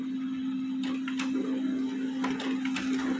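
Canon LBP215X laser printer running a print job. Its motor starts up with a steady hum, with scattered light clicks from the paper feed as a sheet is drawn through and sent out to the output tray.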